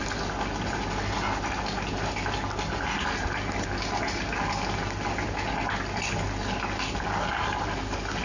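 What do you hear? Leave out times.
Thick pasta e patate simmering in a copper pot while a wooden spoon stirs it, with scattered soft plops and scrapes over a steady low hum.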